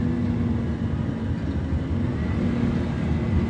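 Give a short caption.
Plaxton Centro single-deck bus heard from inside the passenger saloon while under way.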